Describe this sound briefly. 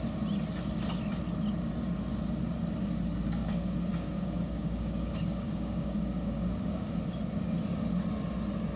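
JCB 3DX backhoe loader's diesel engine running steadily under load while the hydraulic backhoe arm digs and swings soil into a dump truck, with a few faint knocks along the way.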